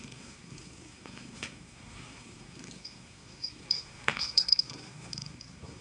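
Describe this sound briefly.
Domestic cat purring steadily.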